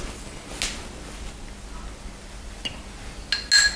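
Spoon clinking against crockery as apple sauce is served: a mostly quiet stretch with a few faint clicks, then one sharp, briefly ringing clink near the end.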